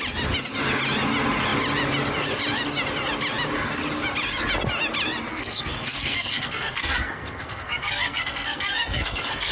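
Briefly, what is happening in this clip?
Many small cage finches chirping and twittering at once: a busy mix of short, quick high calls, with a few sharp clicks scattered through it.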